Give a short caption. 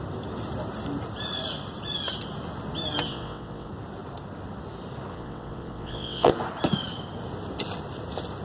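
Martin Mamba recurve bow being shot.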